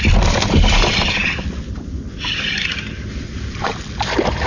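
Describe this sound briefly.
Fishing reel cranked fast in two spells, a whirring rasp, with low thumps from feet shifting on the boat deck while a hooked bass is fought.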